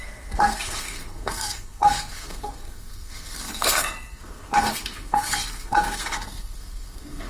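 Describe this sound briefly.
Wooden spatula scraping and knocking against a kadai and a steel bowl, about a dozen irregular strokes as fried dried red chillies and curry leaves are scooped into the bowl; a couple of knocks make the steel bowl ring briefly. Oil sizzles faintly in the pan between strokes.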